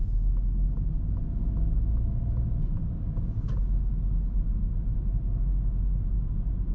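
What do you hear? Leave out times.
Inside the cabin of a moving 2023 Citroen C5 Aircross: a steady low rumble of its 1.2-litre three-cylinder petrol engine and tyres, with a few sharp clicks spread through.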